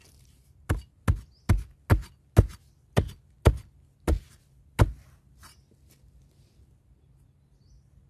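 A metal digging blade chopping into hard, dry, clumpy soil to loosen it around a wild yam tuber. About nine sharp strikes come roughly two a second, starting about half a second in, followed by a couple of softer ones.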